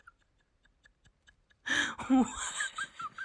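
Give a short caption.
A dog howls in a wavering, warbling pitch in two bouts.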